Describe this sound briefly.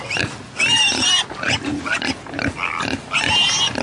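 A run of animal calls. First a peacock calls over and over, loud cries that rise and fall in pitch.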